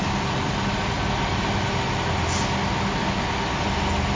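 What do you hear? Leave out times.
Fire engine's diesel engine running steadily close by, a loud continuous drone.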